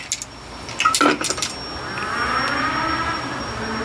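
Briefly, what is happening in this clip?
Sharp clicks and clinks of a drinking bottle being handled and capped.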